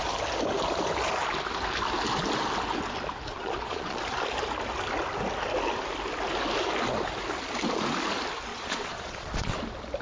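Sea water sloshing and splashing against rocks close by, with a few sharper splashes.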